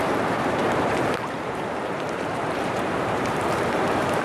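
Muddy floodwater of the South Umpqua River at flood stage rushing past the bank: a steady rushing noise.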